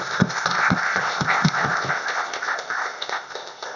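A small audience clapping. It begins with a few loud, sharp claps, then spreads into a patter of applause that fades out near the end.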